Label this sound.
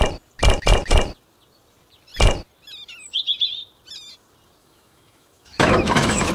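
birds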